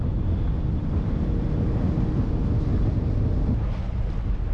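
Wind buffeting the microphone as a Shallow Sport X3 skiff runs across open water, a steady low rumble of wind and boat noise.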